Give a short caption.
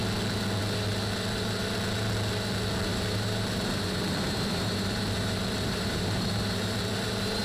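DJI F450 quadcopter's four DJI E300 920kV brushless motors and 9.4-inch propellers whining steadily in flight, heard close up from a camera mounted on the frame.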